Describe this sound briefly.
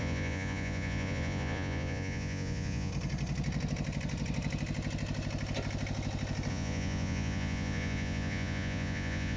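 Iseki TS1610 compact tractor's 16 hp diesel engine running steadily while its front loader lifts and carries a heavy concrete block.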